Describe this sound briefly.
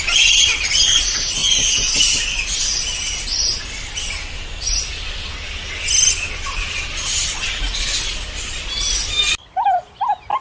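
A roosting flying-fox colony screeching and chattering, a dense high-pitched din.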